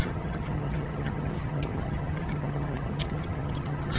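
Steady low hum of a car's engine idling, heard from inside the cabin, with a few faint crunches of someone biting and chewing french fries.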